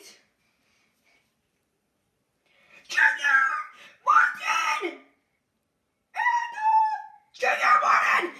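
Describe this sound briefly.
High-pitched voices yelling and screaming in bursts.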